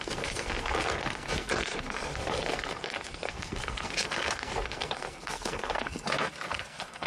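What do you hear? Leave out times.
6-mil polyethylene vapour-barrier sheeting crinkling and crackling as it is pulled and smoothed by hand, in irregular rustles broken by sharp crackles.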